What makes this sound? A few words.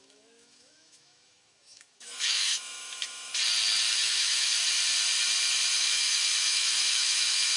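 milling machine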